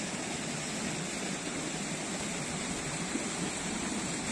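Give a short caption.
Snowmelt-fed seasonal mountain waterfall in spate, with a steady, even rush of falling water.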